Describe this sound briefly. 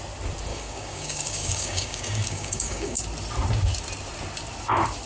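Puff puff dough balls deep-frying in hot oil: scattered sharp pops and crackles at irregular intervals, with a few dull knocks now and then.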